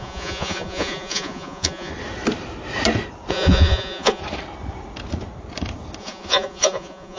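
Socket and ratchet tightening the nut on an alternator's terminal stud: irregular metal clicks and clinks, with one dull knock about three and a half seconds in.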